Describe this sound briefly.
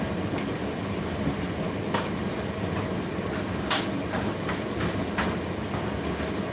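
Indesit IDC8T3 condenser tumble dryer running mid-cycle: a steady rumble of the turning drum and fan, with scattered light clicks and knocks at irregular intervals.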